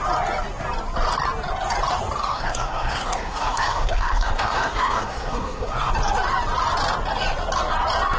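A large flock of common cranes calling, many trumpeting calls overlapping in a continuous chorus. A low rumble under the calls swells about halfway through.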